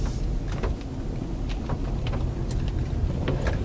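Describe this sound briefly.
Road, engine and wind noise inside the cabin of a 2006 Honda Accord automatic on the move: a steady low rumble, with frequent short clicks and knocks scattered through it.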